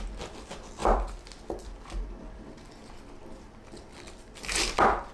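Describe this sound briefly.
Kitchen knife slicing cabbage on a wooden cutting board.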